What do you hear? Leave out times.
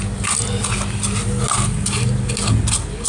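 Steel spoon stirring chopped onion and crunchy daal sev in a plastic bowl, with irregular light clicks of the spoon against the bowl.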